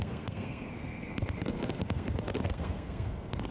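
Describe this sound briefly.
Aerial fireworks going off: a run of sharp bangs and crackles.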